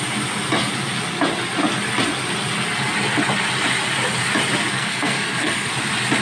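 Diced meat sizzling in a frying pan on a gas stove while a wooden spatula stirs it, knocking and scraping against the pan at irregular moments about every half second to a second, over a steady low hum.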